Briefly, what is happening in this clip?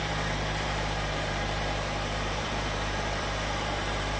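Kubota compact tractor's diesel engine running steadily, with a steady whine above the engine note.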